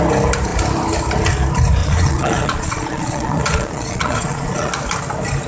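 Low, uneven wind rumble and road noise on a handlebar-mounted camera as a bicycle climbs slowly uphill, with scattered light clicks and rattles from the bike.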